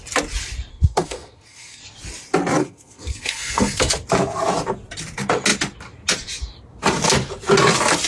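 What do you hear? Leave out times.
Tape measure and vinyl soffit panels being handled overhead while stud spacing is measured: irregular clicks, knocks and short scraping rustles.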